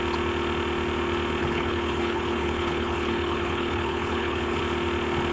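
Steady electrical hum over a faint hiss: room tone, with no distinct handling sounds.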